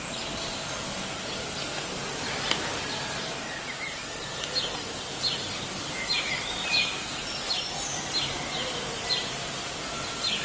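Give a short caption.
Outdoor ambience: a steady background hiss with many short bird chirps and calls scattered throughout.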